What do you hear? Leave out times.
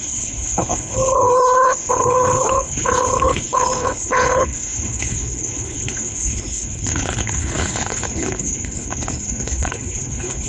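Domestic hens clucking and squawking.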